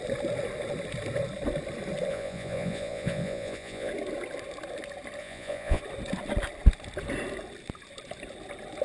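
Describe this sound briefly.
Muffled underwater noise from a camera held under the sea: a steady low wash of moving water against the camera.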